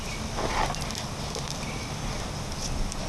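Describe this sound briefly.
Tropical forest ambience with scattered light crackles and clicks, like dry twigs and leaves, and a few short high chirps.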